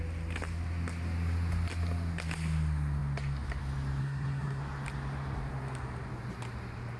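A nearby engine runs with a steady low drone that drops in pitch about two and a half seconds in. Over it come scattered short clicks and knocks of inline skates on concrete.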